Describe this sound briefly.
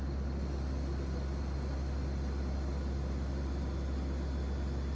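Steady drone of a CP-140 Aurora's four Allison T56 turboprop engines and propellers, heard from inside the cabin: a deep, even hum with a few steady tones over it.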